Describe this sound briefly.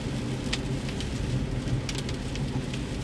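Inside a moving car's cabin in heavy rain: a steady low rumble of road and rain noise, with scattered light ticks of drops hitting the windshield.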